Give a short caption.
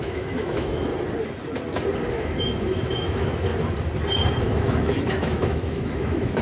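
Miniature park train running along its track, heard from on board.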